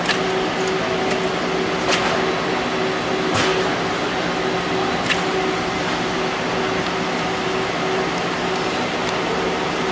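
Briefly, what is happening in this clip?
Steady machine hum made of several held low tones, with scattered faint clicks.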